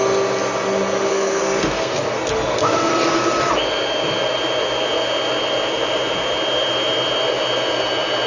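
Proforge 3D printer's stepper motors homing the axes on a G28 command. A steady motor whine runs for about two seconds, then a few light clicks, then a short higher-pitched whine about two and a half seconds in. After that a thin, high steady tone holds over a faint background hiss.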